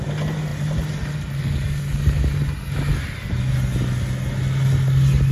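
Off-road 4x4 engine running steadily as it drives over a rough dirt track and grassy ground, a low hum with small knocks and rattles, growing a little louder toward the end.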